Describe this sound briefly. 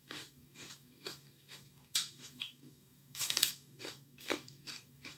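Biting and chewing raw bell pepper.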